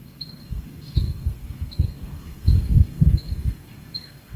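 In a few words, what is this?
stirring spoon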